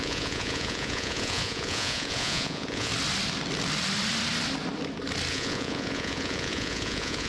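1960 Chevrolet 283 small-block V8 with a two-barrel carburetor running loud on a run stand, breathing straight out of open exhaust ports with no manifolds fitted. Engine speed climbs about three and a half to four and a half seconds in as the throttle is opened, then holds at a fast idle.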